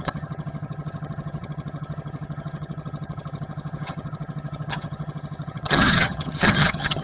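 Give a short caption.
Outrigger boat's engine running steadily, overlaid by loud bursts of rushing, splashing water as the microphone dips into the sea beside the hull.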